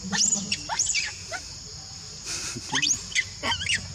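Young macaque giving a string of short, shrill squeals that sweep quickly up and down in pitch, in two clusters: at the start and again about three seconds in.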